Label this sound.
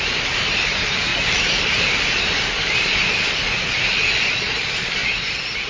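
birds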